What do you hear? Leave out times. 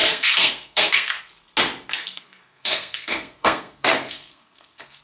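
Bearded axe chopping a wooden block on a chopping stump.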